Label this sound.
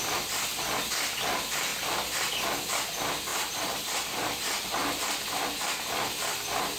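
food chopper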